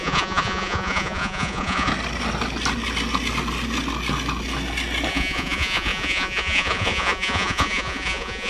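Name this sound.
toy train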